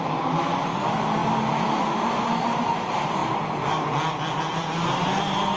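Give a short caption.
Several 1/5-scale petrol RC buggies racing, their small two-stroke engines buzzing together. The pitches of the different engines shift up and down a little as they accelerate and back off.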